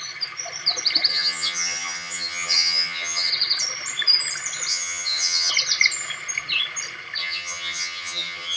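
Several small birds chirping and trilling at once, a dense chorus of short, varied high calls and quick trills, over a faint steady whine.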